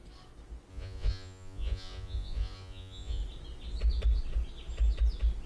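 Stylus writing on a tablet, heard as a run of irregular dull knocks and taps with short high scratchy squeaks as the strokes are made.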